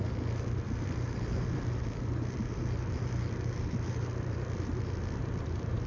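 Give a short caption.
Motorcycle engine running at a steady pitch under a rush of wind on the microphone.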